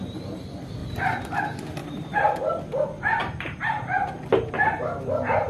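A dog barking and yipping in short, repeated calls, with a few sharp clicks among them.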